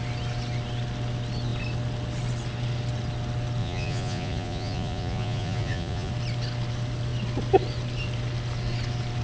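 Small birds chirping here and there over a steady low hum, with a single sharp click about seven and a half seconds in.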